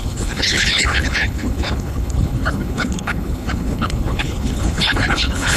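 Gulls calling in many short, sharp cries, a dense cluster about half a second in and another near the end, over a steady low background rumble.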